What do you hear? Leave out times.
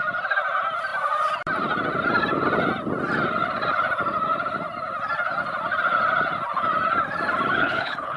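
Spawning-season chorus of many brown frogs (san-gaeguri) calling together in a pond: a dense, unbroken mass of overlapping calls.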